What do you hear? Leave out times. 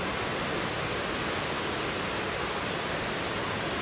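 Rocky mountain stream rushing over boulders in small waterfalls and cascades: a steady, even rush of white water.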